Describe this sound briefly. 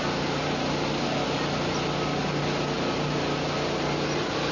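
Steady rush of water running over rocks into a pool, with a low steady hum underneath.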